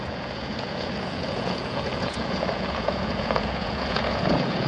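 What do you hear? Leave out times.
Outdoor noise that grows gradually louder.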